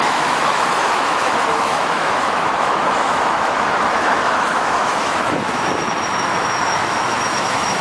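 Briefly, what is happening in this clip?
Steady roadway traffic noise beside a LiAZ-4292 city bus at the stop.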